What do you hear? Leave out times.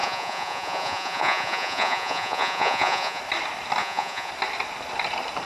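Mountain bikes passing on a dirt forest trail: faint scattered clicks and crackles of tyres over twigs and ground.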